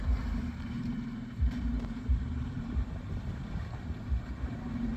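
Maruti Gypsy's engine running steadily at low revs as the 4x4 crawls through mud, with wind buffeting the microphone in irregular low thumps.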